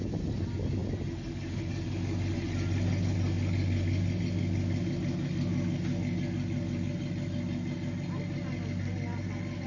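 Vintage Ford pickup truck's engine running at a low, steady note as the truck drives slowly past, growing louder about halfway through and then easing off as it moves away.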